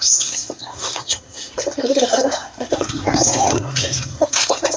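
Birds calling, with short high chirps near the start and about three seconds in, and a low steady hum through the second half.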